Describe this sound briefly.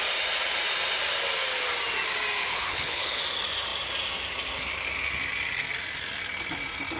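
Angle grinder fitted with an Arbortech turbo plane cutting into rough timber spinning on a wood lathe: a loud, harsh grinding.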